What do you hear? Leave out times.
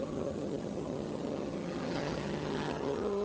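Sport motorcycles passing one after another through a tight bend, their engines revving, the pitch rising and falling as they roll off and accelerate out.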